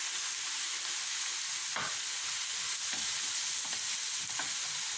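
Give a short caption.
Cubed zucchini and onion sizzling in hot oil in a frying pan, sautéing, while a wooden spatula stirs and turns them, knocking and scraping against the pan at irregular intervals.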